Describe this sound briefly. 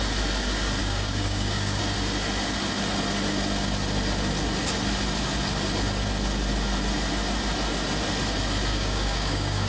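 Automatic polishing machine for copper cups running: electric motors and spinning polishing wheels giving a steady mechanical hum and whir.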